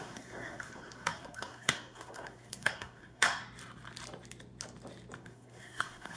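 Crinkling and rustling as the butterfly habitat's mesh and plastic are handled right against the phone, broken by a few sharp clicks, the loudest about three and a half seconds in.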